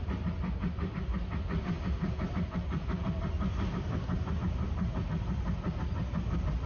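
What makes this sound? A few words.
steam locomotive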